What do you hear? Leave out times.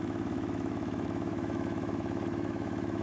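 Old 8 hp single-cylinder diesel engine running steadily, driving a rice mill by a flat belt, with the mill running along with it.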